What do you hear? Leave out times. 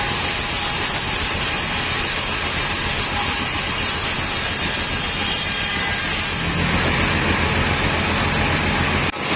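Band sawmill running steadily, its blade ripping lengthwise through a stack of teak boards, with a steady hum from the machine's drive.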